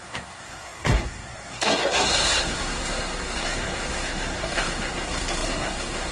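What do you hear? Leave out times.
Several sharp knocks and clunks.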